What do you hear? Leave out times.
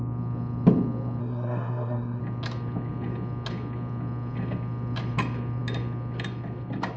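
Clamps being set and tightened down onto a wooden pressure plate over a glued scarf joint: scattered clicks and knocks of the clamp parts, a few of them louder, over a steady electrical hum.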